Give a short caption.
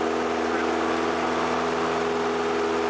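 Single-engine light airplane's piston engine and propeller running steadily in flight, heard from inside the cockpit as a loud, even drone.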